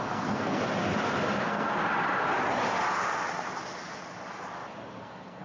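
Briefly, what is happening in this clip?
Road traffic noise.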